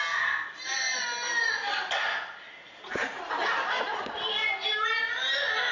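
A small child's high voice talking in unclear words, with a single knock a little over two and a half seconds in.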